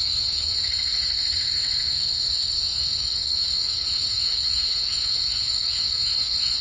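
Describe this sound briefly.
Nocturnal insect chorus.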